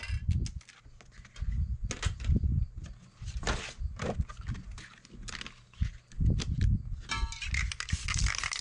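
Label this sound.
spray paint can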